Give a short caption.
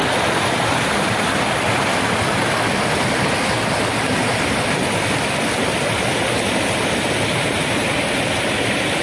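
Steady rush of a small woodland waterfall and stream cascades running high after heavy rain, water pouring over rocks.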